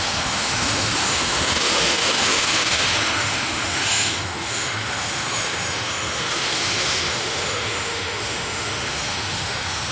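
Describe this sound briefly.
A turbine-powered Vario scale Lama RC helicopter in flight: a steady jet-turbine whine and rotor noise, its tone swirling and sweeping as the helicopter moves about.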